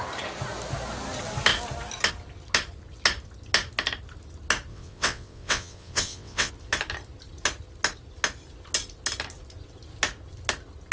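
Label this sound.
hammer on anvil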